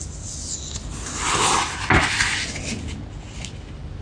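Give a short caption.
Square sheet of origami paper being folded in half by hand.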